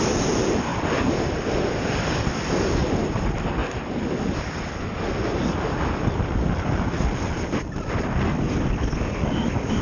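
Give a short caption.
Steady wind rushing over an action camera's microphone during a fast downhill ski run, mixed with the hiss and scrape of skis running on groomed snow.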